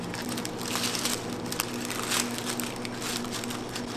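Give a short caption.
Irregular crinkling and crackling handling noise, dense and continuous for most of the stretch, over a steady low machine hum.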